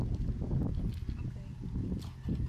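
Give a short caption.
Wind buffeting the microphone: an uneven low rumble that rises and falls throughout, with light rustling and handling of a snack package.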